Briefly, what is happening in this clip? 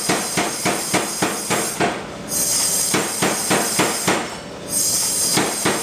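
Blu Max air power hammer striking hot steel in runs of rapid, even blows, stopping briefly between runs.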